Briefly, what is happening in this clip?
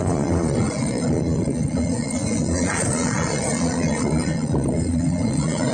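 Cyclone-force wind tearing through trees and buffeting the microphone: a loud, continuous low rumble with hiss from the thrashing leaves and rain.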